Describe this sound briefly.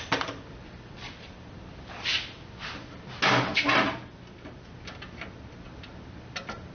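Steel sheet-metal battery cover being handled and set in place over a garden tractor's battery box: metal clanks and scrapes.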